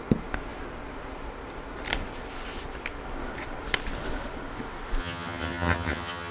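Cardstock pieces being handled, slid and pressed flat on a table by hand, with a few scattered light clicks and taps.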